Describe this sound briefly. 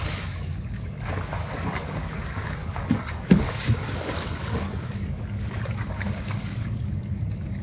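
Wind buffeting the microphone with a steady low rumble, over the splashing of a person swimming in a pool, with a few sharper splashes.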